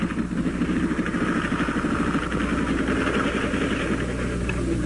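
Motor sled's 8-horsepower gasoline engine running steadily.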